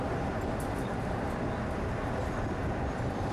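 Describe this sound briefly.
MBTA Red Line subway car (01800 series) running on the track, heard from inside the rear cab: a steady rumble of wheels and traction motors as it pulls away from a station, with a few light clicks.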